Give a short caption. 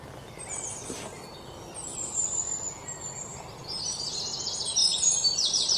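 Birds singing.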